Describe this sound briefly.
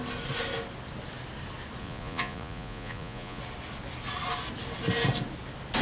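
Gloved fingers quietly rubbing and scraping through light oil sludge in the bottom of an engine oil pan.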